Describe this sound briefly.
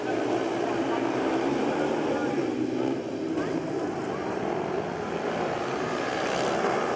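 Several speedway bikes' 500 cc single-cylinder methanol engines racing round a dirt oval, several at once, their pitch wavering up and down as the riders accelerate down the straights and back off into the turns.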